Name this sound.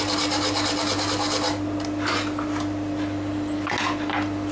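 cotton swab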